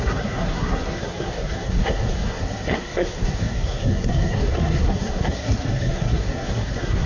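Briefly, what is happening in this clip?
Wind buffeting the microphone and lake water against an aluminium boat hull, with scattered light clicks and drips as a gillnet is pulled in over a net-hauling roller into a tub.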